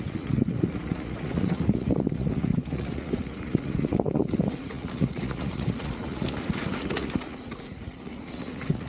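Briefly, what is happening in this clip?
Specialized Status 160 mountain bike rolling down a bike-park trail: a continuous rumble of tyres on the dirt with dense rattling and knocking over the bumps, easing off briefly a few times.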